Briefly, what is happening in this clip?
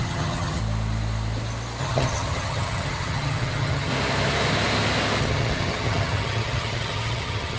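Diesel engine of the Asa Kaigan Railway ASA-300 railcar No. 301 running at idle.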